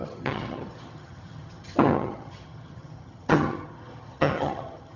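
Someone rummaging through shop storage: four sharp bangs and knocks, roughly a second and a half apart, each ringing out briefly in the room.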